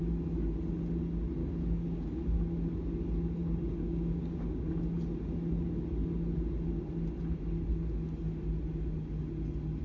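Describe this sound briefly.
Cabin drone of a Boeing 737-800 taxiing, its CFM56-7B engines at low taxi power.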